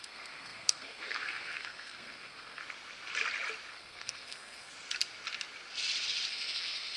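A small woodland creek trickling faintly, with a few light clicks and, about five and a half seconds in, a louder steady hiss lasting around two seconds.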